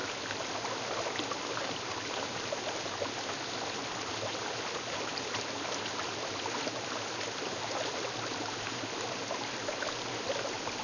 Costa Rica 2 Stream with Insects
ambiance, central-america, costa-rica, field-recording, insects, nature, stream, summer, waterfall